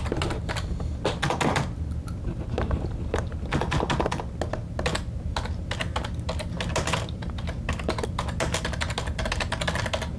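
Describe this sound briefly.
Typing on a computer keyboard: irregular runs of key clicks with short pauses, over a faint steady hum.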